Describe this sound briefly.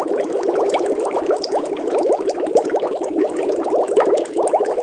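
Continuous bubbling water: a dense, steady fizz of many small bubbles.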